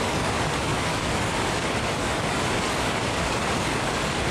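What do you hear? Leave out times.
Water from an artificial cascade fountain falling down a stepped stone wall into a shallow pool.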